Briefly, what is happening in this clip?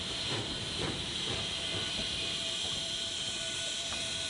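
Narrow-gauge K-28 class 2-8-2 steam locomotive No. 473 hissing loudly and steadily as it moves along the track.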